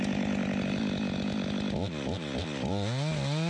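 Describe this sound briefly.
STIHL MS 500i fuel-injected two-stroke chainsaw cutting into a tree trunk at full throttle.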